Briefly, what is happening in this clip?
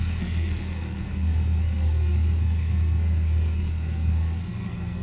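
A 1989 Seaswirl Tahoe under way at speed: a steady low engine drone with rushing water and wind.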